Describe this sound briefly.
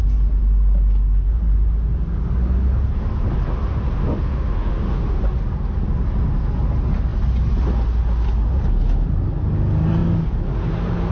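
BMW Z4 on the move, heard from on board: a steady low rumble of engine and road noise, with the engine note rising and falling several times as the car accelerates and eases off.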